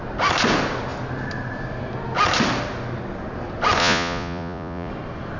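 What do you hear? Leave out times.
Airsoft AK-47 rifle firing single shots: five sharp cracks.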